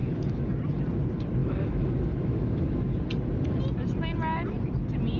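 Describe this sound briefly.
Jet airliner cabin noise in cruise flight: a loud, steady low rumble with no breaks, with snatches of quiet talking heard over it.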